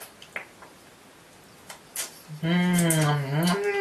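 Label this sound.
human voice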